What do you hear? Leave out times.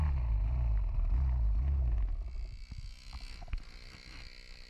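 Dirt bike engine running close to the camera.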